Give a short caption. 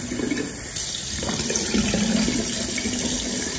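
Tap water running into a bathroom sink while someone splashes water onto their face with cupped hands.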